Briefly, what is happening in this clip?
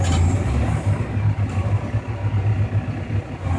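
Caterpillar backhoe loader's diesel engine running while the rear backhoe arm is worked, its level rising and falling a little, with a few sharp knocks.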